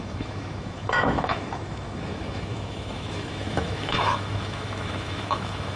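A spoon scraping and knocking against a pan a handful of times while scooping cooked chicken filling, the loudest cluster about a second in, over a faint steady low hum.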